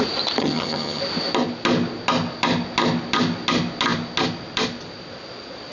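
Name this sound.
hammering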